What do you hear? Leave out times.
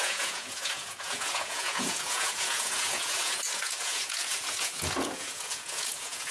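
Old Maytag gas engine parts clinking and rattling against each other and the workbench as they are handled.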